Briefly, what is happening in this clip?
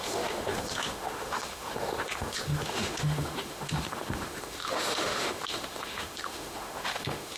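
People eating rice and curry by hand.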